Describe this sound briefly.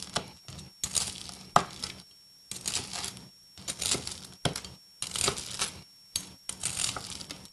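A knife cutting through the crust of grilled Italian bread on a wooden cutting board.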